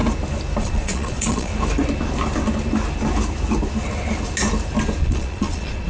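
Wire whisk beating thick batter in a stainless steel bowl: a faint, wet irregular patter with a few sharper clicks of the wires against the bowl, stopping near the end.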